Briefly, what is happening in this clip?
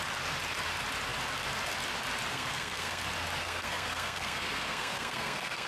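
HO-scale model train of baggage and mail cars rolling along the track: a steady rushing hiss of metal wheels on rail with a faint low hum, easing slightly as the train runs away.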